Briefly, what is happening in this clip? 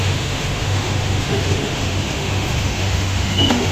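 Chicken frying in oil in a pan with a steady sizzle. A few sharp taps of a stirring utensil against the pan come now and then.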